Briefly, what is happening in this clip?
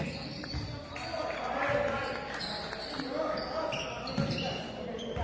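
Basketball game in a gym: the ball bouncing on the court amid the chatter of players and spectators, with bursts of high sneaker squeaks.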